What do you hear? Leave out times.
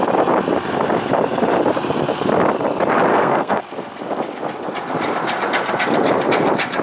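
Farm tractor engine running under load as it draws a sapling-lifting blade through the soil to loosen nursery saplings.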